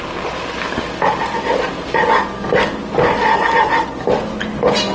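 Wooden spoon stirring minced garlic into onions sautéing in water in a pot, knocking and scraping against the pot about twice a second from about a second in.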